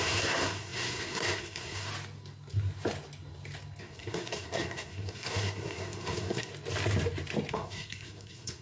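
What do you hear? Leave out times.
Black plastic bag wrapping and tape being crinkled and torn off a cardboard parcel by hand, in irregular crackles and rips.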